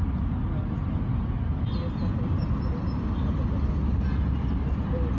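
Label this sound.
traffic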